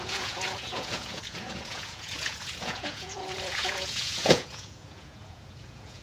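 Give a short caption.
Water splashing and sloshing as clothes are washed by hand in a basin of water.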